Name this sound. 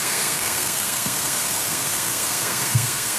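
room tone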